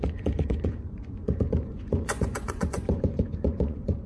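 A run of quick, irregular light taps and clicks, several a second, busiest about two seconds in.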